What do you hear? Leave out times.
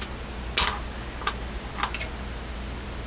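Small craft pieces being handled and set down on a work table: three short sharp clicks.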